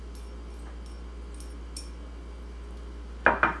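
Small kitchenware clinking faintly a few times over a steady low hum, then a couple of louder knocks near the end as a small dish is set down on the countertop.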